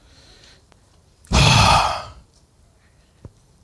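A man's long sigh, breathed close into a handheld microphone, about one and a half seconds in and fading out within a second.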